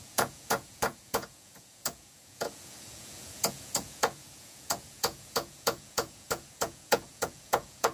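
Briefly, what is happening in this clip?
Claw hammer nailing the wooden boards of a chicken house.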